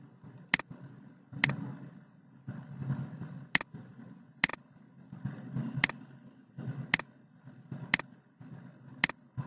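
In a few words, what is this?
computer mouse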